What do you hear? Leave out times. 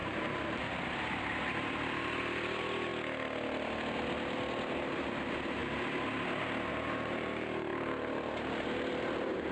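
Several racing kart engines running at race speed, their pitches rising and falling as the karts accelerate and lift off through the corners.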